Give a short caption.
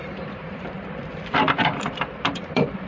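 Metal clinking and scraping of meat grinder parts against a stainless steel bowl: a few light clicks.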